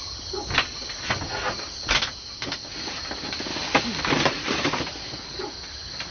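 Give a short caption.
Steady, high-pitched chorus of insects such as crickets. It runs under irregular sharp clicks and knocks of something being handled, which are the loudest sounds.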